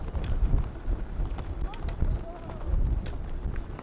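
Wind rumbling and buffeting on the microphone, with faint, indistinct voices of people nearby and scattered sharp clicks.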